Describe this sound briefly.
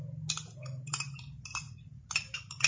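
Metal spoon clinking and scraping against a small drinking glass while stirring a sauce mixture and scraping it out into a bowl.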